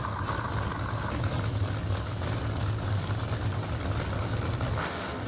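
Nitrous-fed drag racing engines idling loudly and steadily at the starting line, with the hiss of a nitrous purge venting above them.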